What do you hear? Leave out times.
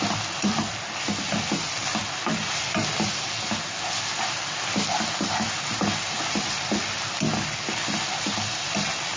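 Instant ramen noodles and sliced onions sizzling in oil in a nonstick frying pan, stirred and tossed with wooden chopsticks. A steady hiss runs under frequent light taps and scrapes of the chopsticks against the pan.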